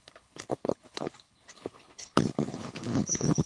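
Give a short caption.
Mostly near silence with faint, scattered clicks and rustling of dry leaves and grass in the undergrowth.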